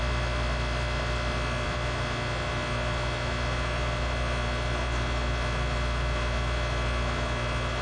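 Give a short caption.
Steady low hum of running aquarium equipment, unchanging throughout.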